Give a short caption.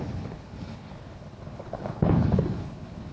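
Fireworks exploding: a quick cluster of cracks.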